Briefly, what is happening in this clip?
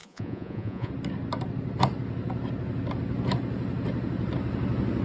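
Irregular clicks, taps and knocks of a screwdriver and metal housing parts as an electric hammer drill is worked on and reassembled.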